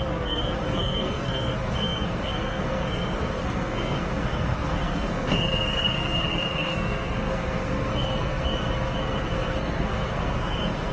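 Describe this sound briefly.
Railjet's Taurus electric locomotive standing with its on-board equipment running: a steady hum and fan-like noise.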